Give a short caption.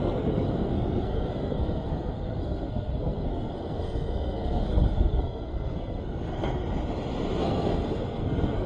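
Sea surf breaking and washing over rocks, a steady rushing that swells in several surges, with wind buffeting the microphone.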